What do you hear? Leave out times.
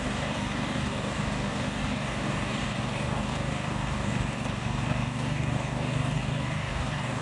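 Kubota compact tractor's diesel engine running steadily at a low, even speed, with a few sudden shifts in tone.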